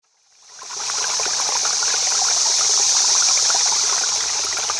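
Steady rushing, trickling water, like a stream, fading in over about a second.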